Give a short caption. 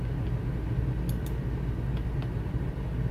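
A steady low hum with faint computer mouse clicks scattered irregularly over it, now and then two or three in quick succession.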